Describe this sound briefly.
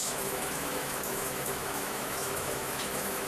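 Shower water running steadily and splashing on tiles and wet clothing, with scattered drips and a few louder splashes.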